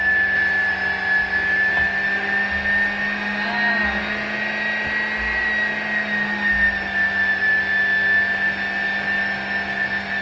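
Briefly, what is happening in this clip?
Bork electric meat grinder running steadily, its motor whining at a nearly even high pitch while it minces stewed liver and carrots into strands for pâté.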